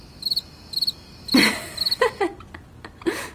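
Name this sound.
cricket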